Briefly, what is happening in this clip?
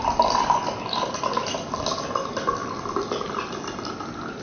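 7UP soda pouring from a plastic bottle into a glass. The pitch of the stream rises as the glass fills, with fizzing from the bubbles.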